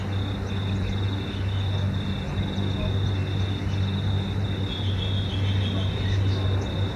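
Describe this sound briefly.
Insects trill steadily in a high, fine pulsing tone.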